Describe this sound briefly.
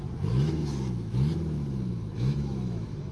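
Off-road 4x4's engine revved hard again and again, pitch rising and falling about a dozen times, as the vehicle struggles stuck in a deep mud hole with its mud tyres spinning and throwing mud.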